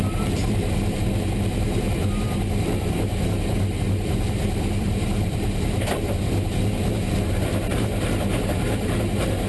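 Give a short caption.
Holden Commodore VE V8 Supercar's 5.0-litre V8 heard from inside the cockpit.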